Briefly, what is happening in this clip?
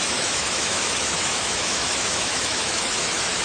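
Steady rushing of a waterfall pouring into its plunge pool, an even hiss of falling water.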